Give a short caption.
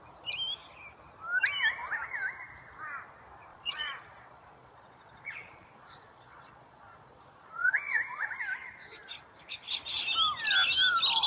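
Wild birds calling.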